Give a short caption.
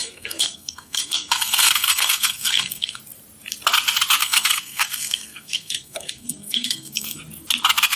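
Hand-held peeler scraping the skin off a raw apple, in a series of short rasping strokes with small clicks.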